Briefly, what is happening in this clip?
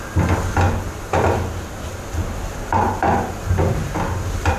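Wooden spatula scraping and tapping against a non-stick frying pan while stirring a mashed-potato filling: a run of soft, irregular strokes.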